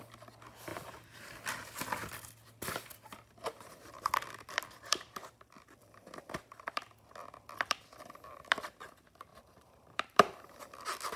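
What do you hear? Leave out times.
Cardboard backing and clear plastic blister of a die-cast toy car package being torn open and pulled apart by hand: irregular tearing, crinkling plastic and sharp crackles, with a few louder rips.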